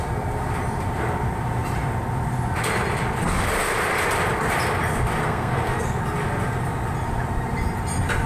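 Loud, sudden slurping rush of air at the mouth while eating a spoonful of chili-hot food, starting about three seconds in and fading over about a second, over a steady background hum.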